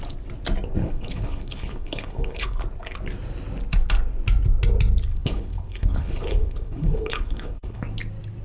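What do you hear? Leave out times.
Eating by hand: wet squelching and clicking as fingers mix rice into oily chicken and egg curry on a plate, with chewing, and a few louder stretches of noise.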